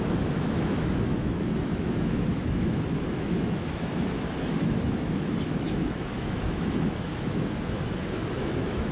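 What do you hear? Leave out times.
Ocean surf breaking on the beach, mixed with wind buffeting the microphone.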